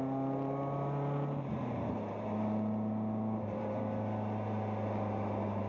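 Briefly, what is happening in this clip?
Mazda Miata race car's four-cylinder engine pulling hard under acceleration, heard from inside the cabin. Its pitch climbs slowly.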